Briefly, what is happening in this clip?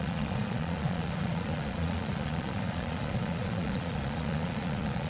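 Chili garlic oil sauce simmering in a metal pot on the stove, bubbling steadily over a low, even rumble.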